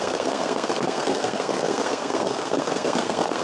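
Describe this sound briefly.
Rain falling steadily on a canvas tent, heard from inside: an even hiss with many sharp taps of single drops.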